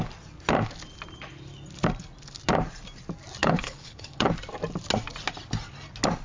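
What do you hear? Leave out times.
Knife chopping on a round wooden chopping block.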